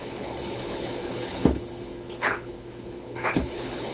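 Steady electrical hum from a powered-up mid-sixties Magnavox console stereo, with two sharp clicks and a few short hissing swishes.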